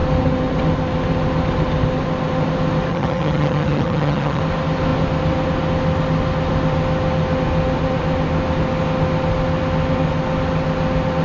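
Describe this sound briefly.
Cat 140M3 motor grader's diesel engine and drivetrain running steadily under load, a constant drone with a steady whine, over the low rumble of the moldboard scraping and rolling gravel.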